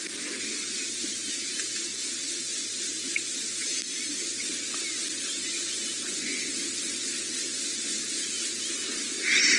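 Steady, even hiss of open-air bush ambience with faint ticks, and a short, louder breathy rustle right at the end.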